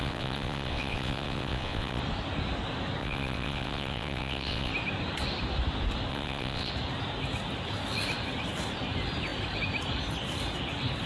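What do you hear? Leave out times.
Outdoor bush ambience: a steady background hiss with scattered short, faint bird chirps.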